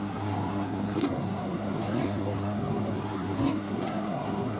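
A boat's engine running steadily at low speed during a mooring manoeuvre, with a few light knocks.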